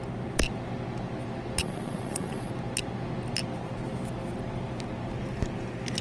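Handling noise: a few sharp clicks and taps as a die-cast toy car is held and moved close to the camera, the loudest click about half a second in, over a steady low hum.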